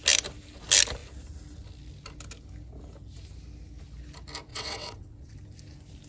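Hand ratchet turning a 10 mm deep-well socket in two short ratcheting strokes about half a second in, unscrewing a diesel glow plug. A fainter scrape comes about four and a half seconds in as the tool is drawn out of the glow plug bore.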